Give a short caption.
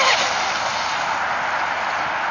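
Radio-controlled catamaran speedboat running at full speed.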